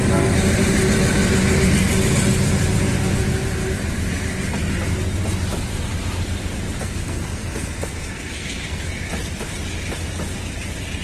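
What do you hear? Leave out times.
Diesel locomotive passing close.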